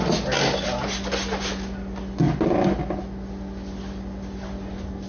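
A few quick squirts from a trigger spray bottle, then a single loud knock about two seconds in, over a steady low hum.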